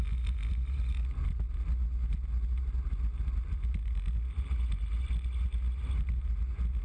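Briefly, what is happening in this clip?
Wind buffeting the microphone of a bike-mounted camera on a fast road-bike descent: a loud, steady low rumble, with a fainter hiss of tyres on the wet road.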